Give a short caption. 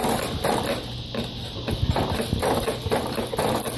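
Baby activity jumper rattling and clicking quickly and repeatedly as a baby bounces in it, its frame, springs and attached toys knocking with each bounce.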